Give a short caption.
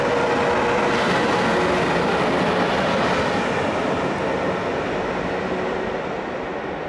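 Class 474 electric locomotive running light past at close range, its motors and wheels on the rails.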